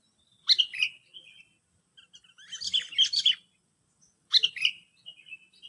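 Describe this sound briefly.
Decoy songbird (pikat) calling in bursts of rapid, chattering chirps.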